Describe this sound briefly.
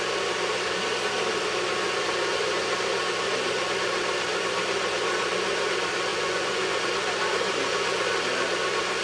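NutriBullet personal blender motor running steadily, blending a berry mixture in its cup: a loud, even whir with a steady hum.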